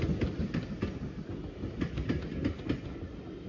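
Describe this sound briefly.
Steam-hauled passenger train passing close by.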